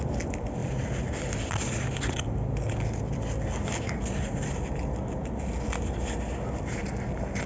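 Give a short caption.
A metal pick scraping and prying at the old seal in the groove of a hydraulic cylinder's gland nut, working the brittle seal out, with a few sharp clicks.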